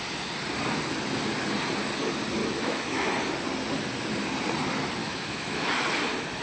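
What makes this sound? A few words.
pressure washer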